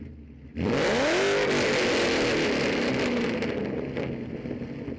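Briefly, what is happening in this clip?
2012 Mustang GT's 5.0 Coyote V8 through Borla long-tube headers, off-road X-pipe, resonator delete and Borla ATAK axle-back, revved in about six sharp blips.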